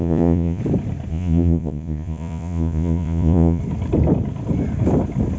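Wind buffeting the microphone: a loud, uneven low rumble that rises and falls irregularly.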